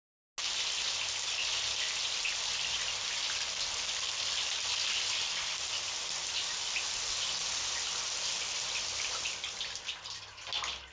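Shower water spraying steadily, cutting in suddenly; near the end it trails off into a few drips and sharp knocks.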